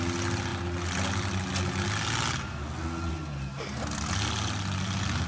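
Demolition derby car engines running and revving, their pitch holding steady, then rising and falling several times.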